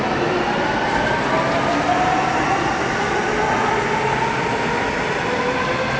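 Electric commuter train running along the platform, its motors whining in several tones that glide slowly in pitch over a steady rumble.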